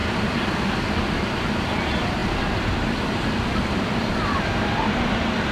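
Engine running steadily: a constant low drone with no change in level.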